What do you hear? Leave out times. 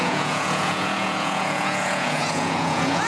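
Monster truck engines revving loudly at high power.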